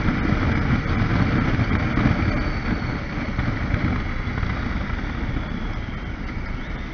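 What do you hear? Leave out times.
Riding a motorcycle at about 50 km/h in city traffic.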